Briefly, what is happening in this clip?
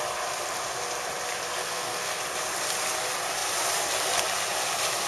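A 25 HP two-stroke Mercury outboard running steadily at speed on an inflatable tunnel-hull boat, heard from a distance over wind and water noise.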